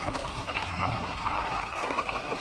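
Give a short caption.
Enduro mountain bike rolling down a loose, stony singletrack: the tyres crunch over loose stones and dry leaves, and the bike rattles with many small knocks over the bumps.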